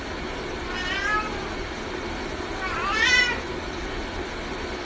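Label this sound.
cat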